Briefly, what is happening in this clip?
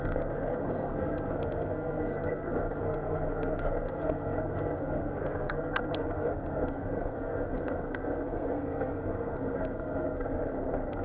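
Steady rumbling road and wind noise from a bicycle-mounted camera riding along a wet road.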